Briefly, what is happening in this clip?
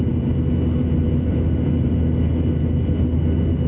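Jet airliner engines and airflow heard from inside the cabin during the climb after takeoff: a loud, steady drone with a held hum and a thin high whine running through it.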